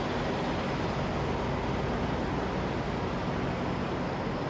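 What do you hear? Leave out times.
Diesel engines of parked semi trucks idling together: a steady low hum with several held engine tones under a wash of noise.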